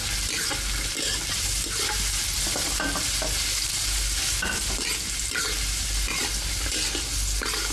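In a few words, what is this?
wok stir-frying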